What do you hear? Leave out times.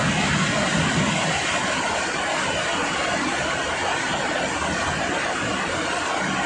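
Heavy rain pouring steadily.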